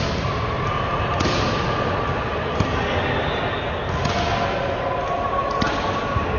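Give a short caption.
Volleyball being struck several times, sharp smacks at irregular intervals with the echo of a gym hall.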